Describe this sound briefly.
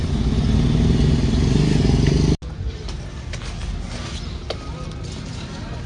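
Steady low rumble of a car's engine and road noise heard from inside the cabin while driving slowly.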